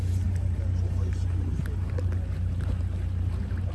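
Small boat's motor running at a steady low hum while the boat moves through the water, with water washing along the hull.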